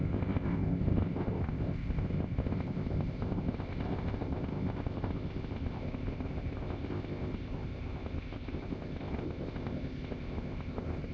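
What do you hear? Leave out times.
Motorcycle running steadily while riding, with heavy wind noise on the microphone.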